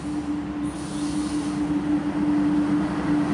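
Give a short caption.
Train passing on the rails. A steady low drone from the diesel locomotive builds as it approaches. The rolling cars follow, with rumbling wheels and intermittent high-pitched wheel squeal.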